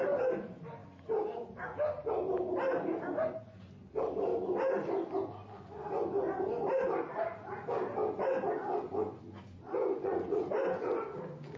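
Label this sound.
dog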